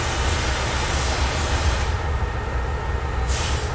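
Steady roar of a glassblowing hot shop's furnaces and glory hole. A high hiss over the low rumble drops away about halfway through and comes back briefly near the end.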